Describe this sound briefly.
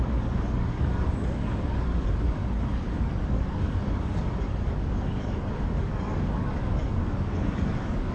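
City street traffic noise, steady throughout.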